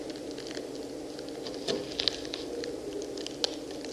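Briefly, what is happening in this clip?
Pomegranates being torn apart and crushed by hand: the rinds crack and tear and the seeds crackle and squish wetly.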